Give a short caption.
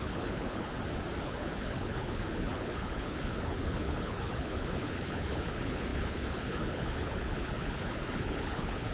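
Steady, unbroken rush of fast-flowing mountain water from a river and waterfall.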